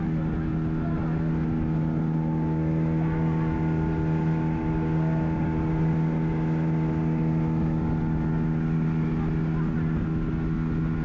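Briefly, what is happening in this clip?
Outboard motor of a small passenger boat running steadily at speed: a loud, constant engine drone at one unchanging pitch over a rush of noise.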